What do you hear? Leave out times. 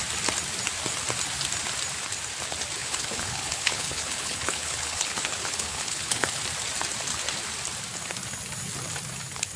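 Steady rain falling on the river and the bank, with many separate sharp drop hits scattered irregularly through it.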